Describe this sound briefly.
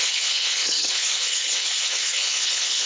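Handheld belt sander running steadily on the weathered surface of an old oak beam, its high whine wavering as it is pushed along the wood.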